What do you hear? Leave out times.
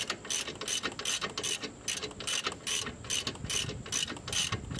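Hand socket ratchet wrench clicking as it is swung back and forth, working a nut on the shock collar.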